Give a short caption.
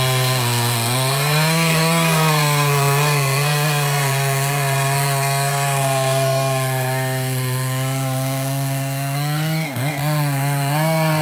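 Two-stroke petrol chainsaw at full throttle cutting into the base of a mahogany trunk, its engine note dipping and recovering as the chain bites into the wood.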